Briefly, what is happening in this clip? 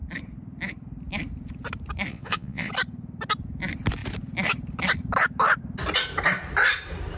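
Black-crowned night heron calling: a string of short, sharp calls at uneven intervals, some coming in quick pairs.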